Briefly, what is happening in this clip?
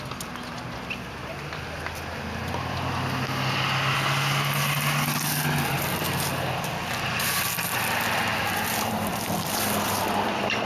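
Handling noise from a handheld camera rubbing against clothing as it is carried.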